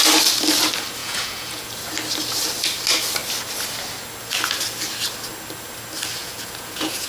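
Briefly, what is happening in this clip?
A sheet of white paper being folded by hand: rustling as it is handled and turned, with short scrapes as fingers press and run along the creases.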